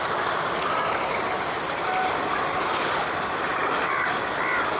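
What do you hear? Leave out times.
Outdoor pond-side ambience.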